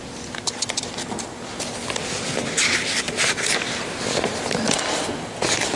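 Sheets of paper rustling and crackling close to a microphone as they are handled and leafed through: irregular crinkles and scrapes, sparse at first and busier from about two seconds in.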